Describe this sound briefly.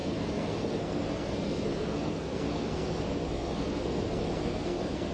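Steady din of factory machinery running: a continuous low hum under an even rushing noise, with no breaks or distinct impacts.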